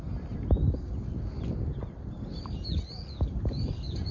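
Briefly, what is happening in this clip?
Birds chirping.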